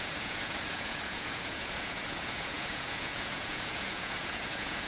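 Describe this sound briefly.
Handley Page Victor K2's Rolls-Royce Conway turbofan engines running on a ground run: a loud, steady jet rush with a steady high-pitched whine over it.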